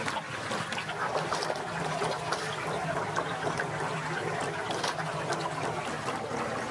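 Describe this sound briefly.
A forest stream running steadily over rocks, with water splashing as hands are washed in it.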